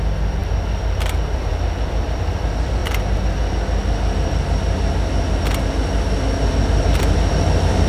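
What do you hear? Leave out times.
Union Pacific freight train led by EMD SD70ACe diesel-electric locomotive UP 1983.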